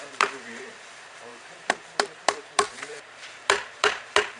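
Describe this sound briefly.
Round wooden mallet striking a carving chisel as it pares wood from a log being carved into a jangseung post: hollow knocking 'tong-tong' strokes, likened to a moktak, coming in irregular groups of two to four with short pauses between.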